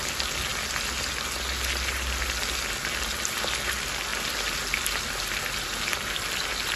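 Beef pieces frying in hot oil in a nonstick pan, sizzling steadily with many small crackling pops.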